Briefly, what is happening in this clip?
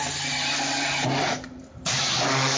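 Landa hot-water pressure washer running steadily, a constant motor tone under the hiss of the 4000 psi spray.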